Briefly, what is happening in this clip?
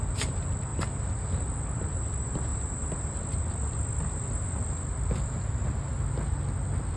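Insects trilling in one steady high-pitched tone over a low rumble.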